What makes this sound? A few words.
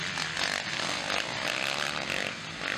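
dirt bike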